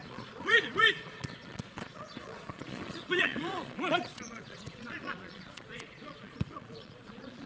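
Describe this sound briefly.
Footballers calling out to each other on the pitch in short bursts, with scattered sharp thuds of the ball being kicked.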